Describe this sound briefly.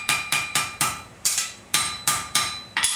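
Blacksmith's hand hammer forging red-hot steel on an anvil.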